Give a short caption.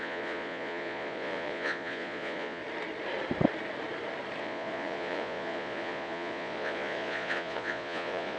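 Bicycle in motion: a steady rush of wind and tyre noise on an action camera's microphone, with a few sharp clicks and knocks from the bike going over bumps.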